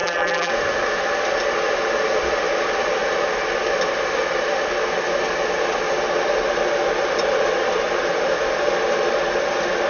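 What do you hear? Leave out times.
Steady hiss with a faint hum from water heating in a double boiler under a tin of melting beeswax, growing slightly louder.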